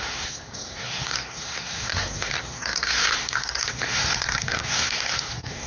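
Aerosol spray paint can hissing as paint is laid onto a wall, sprayed in a series of short strokes.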